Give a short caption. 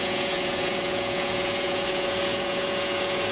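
Richpeace multi-needle rotary hook quilting machine running at full speed: a steady, rapid mechanical clatter from its row of needles and rotary hooks, with a steady tone underneath.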